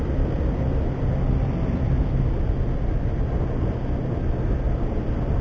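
Yamaha Factor 150 single-cylinder four-stroke engine droning steadily at highway speed, about 115 to 128 km/h, with wind rushing past the motorcycle.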